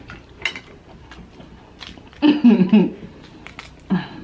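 A few sharp clicks and cracks of Dungeness crab shell being picked apart by hand, with a short murmured voice sound about halfway through.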